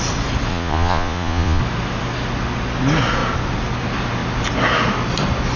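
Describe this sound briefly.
Metal spoon clinking against the soup bowls a few times over a steady low hum of restaurant room noise.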